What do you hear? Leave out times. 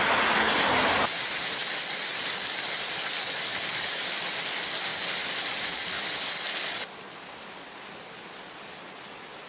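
The Bigăr waterfall's thin streams falling over mossy rock into the stream below, a steady rush of water.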